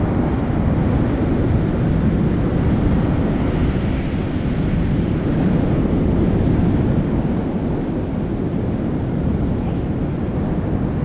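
Surf breaking on a sandy shore, a steady rush of waves mixed with wind buffeting the microphone.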